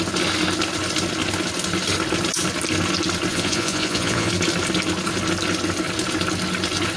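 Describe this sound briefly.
Adobong bangus broth simmering in a pan on the stove: a steady bubbling hiss with a few sharp pops.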